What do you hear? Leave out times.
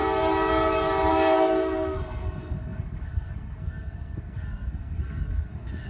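Diesel locomotive multi-chime air horns sounding a series of long blasts with a couple of short ones. Between the blasts comes the rumble and wheel clatter of passing trains.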